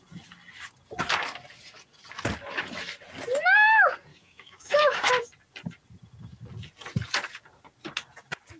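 Paper and a folder being handled in scattered bursts of rustling, with small knocks. About four seconds in there is a short high-pitched call that rises and then falls, and just after it a second brief pitched sound.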